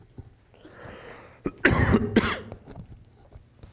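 A man coughs twice in quick succession, close to the microphone, after a short breath in.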